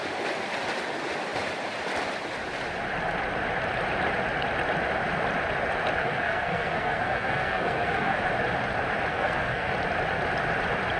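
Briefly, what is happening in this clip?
Storm-swollen creek of muddy runoff rushing and churning over rocks in a steady loud rush.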